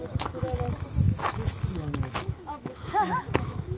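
Indistinct voices of several people talking in the background, with scattered sharp clicks and scuffs of footsteps on loose stone and rock.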